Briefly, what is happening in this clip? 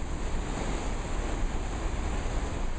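Churning whitewater rushing close to the microphone as a steady, unbroken noise, with wind buffeting the mic.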